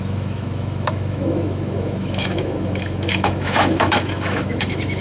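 Hard plastic washing-machine ring clicking and clattering as a small dog chews and handles it: one sharp click early, a quick run of clicks a little past halfway, and a couple more near the end, over a steady low hum.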